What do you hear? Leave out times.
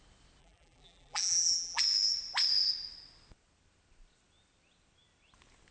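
Lyrebird singing.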